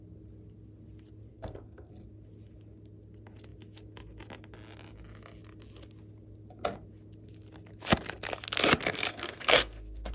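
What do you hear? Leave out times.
Hands stretching and squeezing slime, with sticky crackling and the crinkle of a clear plastic piping bag being squeezed and peeled. The sound comes in bursts.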